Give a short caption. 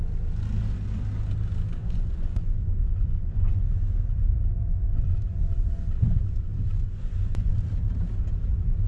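A car driving.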